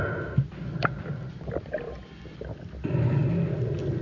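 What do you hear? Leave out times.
Water splashing and sloshing against an action camera at the surface.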